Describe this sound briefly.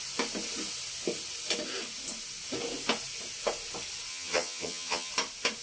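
Food sizzling in hot oil in a pan with a steady hiss, while a spoon stirs and clicks against the pan.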